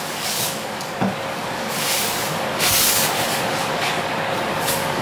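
Steady hiss of a gas stove burner heating oil in a stainless wok, with a faint steady hum. A light knock comes about a second in, and a short swell of hiss a little before the middle.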